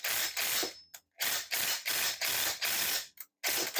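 Cordless impact driver with a socket hammering on a chainsaw's reverse-threaded clutch to break it loose, in three bursts.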